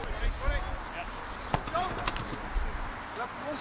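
Players' voices calling across an open football pitch, with a low wind rumble on the microphone that dies away about three seconds in. A couple of sharp knocks sound in the middle.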